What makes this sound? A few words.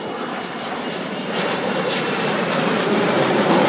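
jet aircraft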